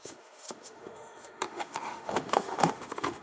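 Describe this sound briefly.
Irregular clicks, taps and scraping of a metal hook tool working behind the plastic windshield cowl of a 2022 Ford Maverick, prying at its retainer clips.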